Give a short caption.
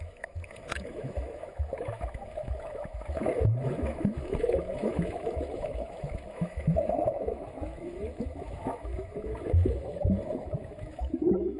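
Swimming-pool water heard through a camera held underwater.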